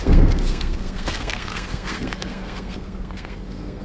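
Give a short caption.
Handling noise of hands working a strap wrapped over duct tape around a motorcycle oil filter to break it loose.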